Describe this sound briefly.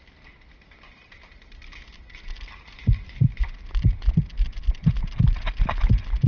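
Footsteps of a paintball player moving through brush: quiet for most of the stretch.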